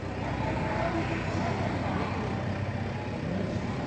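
Outdoor fairground ambience: a steady bed of noise with a low hum under it and faint, distant voices.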